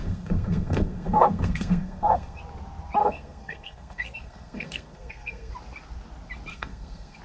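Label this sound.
handling, birds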